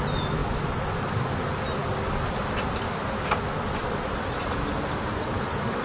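A mass of honeybees buzzing steadily around the box and tree, a continuous drone of many wings, with one light tap about three seconds in.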